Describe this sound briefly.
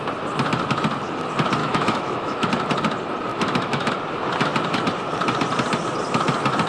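Steam-hauled train passing at speed, its wheels clattering rapidly over the rail joints.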